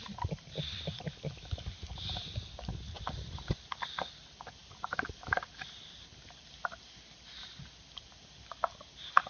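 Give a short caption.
English Bulldog gnawing a hard chew bone.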